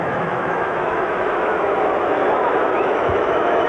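Basketball arena crowd cheering, a steady even din.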